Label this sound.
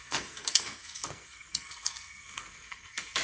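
toy train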